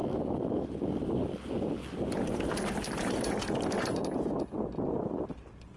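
Chairlift passing a lift tower: a steady rumble, with a quick run of about a dozen clicks as the chair's cable grip rolls over the tower's sheave wheels, after which it goes much quieter about five and a half seconds in.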